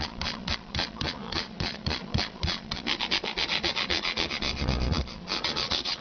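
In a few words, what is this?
sandpaper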